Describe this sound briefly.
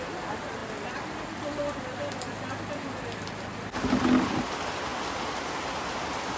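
Heavy rain falling steadily, a constant hiss.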